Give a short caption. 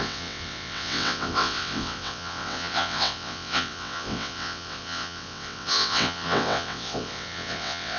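Chipboard pieces being handled and pressed together by hand while forming a box: scattered soft clicks and taps at irregular times.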